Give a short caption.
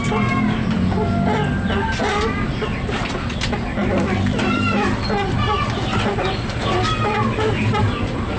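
Birds calling, with fowl-like clucking and many short gliding chirps, over a steady low hum.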